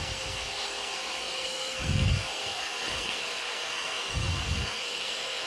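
Cheap vacuum cleaner running with a steady whine and hiss. Its floor brush is pushed back and forth over the floor, and a low whoosh comes roughly every two seconds as it sweeps.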